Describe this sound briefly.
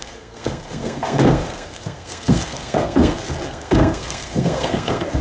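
Packaging being handled while a new all-in-one liquid cooler is unboxed: cardboard and plastic-wrapped parts rustling, with several sharp knocks.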